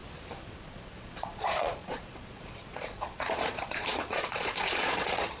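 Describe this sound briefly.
Clear plastic bag crinkling and small parts clicking and tapping as a GPIO breakout board and ribbon cable are taken out of their packaging. A few light taps come first.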